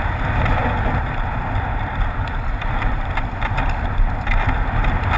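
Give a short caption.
Riding a bicycle on a tarmac road: a steady rush of wind on the microphone over the rumble of the tyres.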